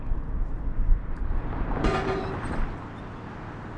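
Steady low outdoor rumble, loud for the first three seconds and then easing, with a short pitched call at about two seconds in.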